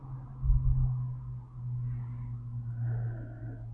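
A man's low, drawn-out hum in the throat, held for several seconds with breath noise around it.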